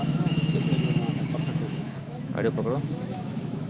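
A motor vehicle engine running steadily, a low even hum that weakens after about two and a half seconds, with a brief voice at that point.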